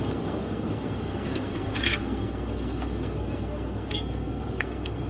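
Canon photocopier running with a steady low hum, a few faint clicks, and two short high beeps in the last couple of seconds as keys on its control panel are pressed.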